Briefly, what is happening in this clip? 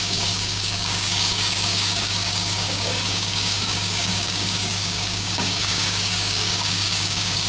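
Whole parai (trevally) fish sizzling steadily in hot oil in a shallow pan, with the occasional scrape and tap of a metal spatula turning them. A steady low hum runs underneath.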